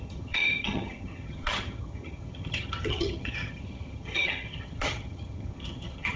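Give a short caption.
Eggs being tapped and cracked on the rim of a stainless-steel mixing bowl.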